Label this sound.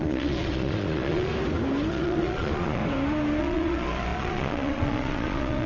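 race car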